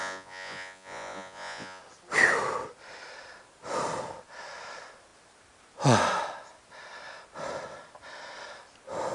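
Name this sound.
breathing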